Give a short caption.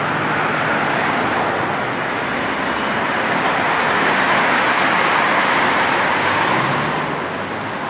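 Dense motorway traffic.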